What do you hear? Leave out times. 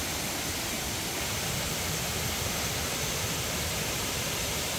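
Small waterfall cascading over stepped rock ledges into a pool, a steady rushing of water.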